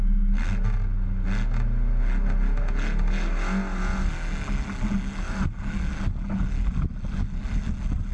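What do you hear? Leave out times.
Modified pulling garden tractor's engine running hard at full throttle under heavy load, steady and loud, through a full pull.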